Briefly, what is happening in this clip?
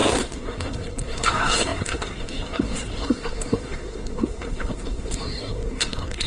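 Close-miked eating sounds of someone chewing boiled lamb on the bone.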